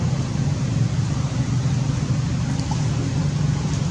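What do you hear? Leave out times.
Steady low rumble with a hiss over it: continuous outdoor background noise with no distinct event standing out.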